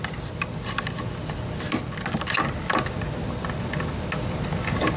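Irregular small plastic clicks and taps of LEGO pieces being handled: the bunny figure set into the hutch and the hutch's hinged roof folded shut.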